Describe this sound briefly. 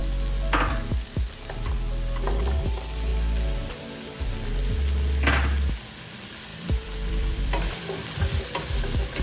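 Sliced onion and diced vegetables sizzling in oil in a nonstick frying pan, stirred with a wooden spoon, with a few sharp knocks scattered through.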